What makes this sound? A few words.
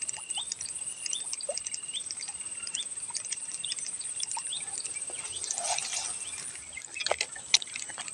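bird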